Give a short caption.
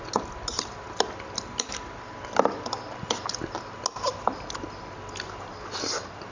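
Close-up eating sounds: chewing with many small, irregular mouth clicks and smacks, and a few light clinks of a spoon against ceramic bowls.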